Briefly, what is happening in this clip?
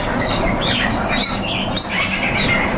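Pekin robins (red-billed leiothrix) calling with many short high chirps.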